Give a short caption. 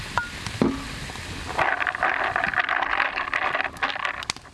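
Whisky poured over ice in a glass beer mug, the ice crackling and clinking.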